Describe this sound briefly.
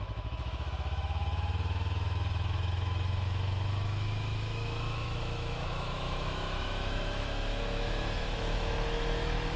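Sport motorcycle engine running as the bike pulls away and rides on at low speed.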